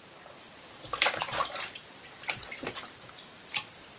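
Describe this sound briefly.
Water splashing and dripping in a plastic tub as a cat paws at small crucian carp.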